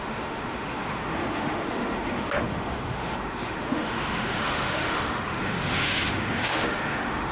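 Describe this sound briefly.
A thin yufka dough sheet is laid on an iron griddle with a wooden stick.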